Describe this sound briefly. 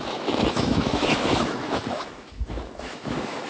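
Footsteps walking on snow, each step a crunch.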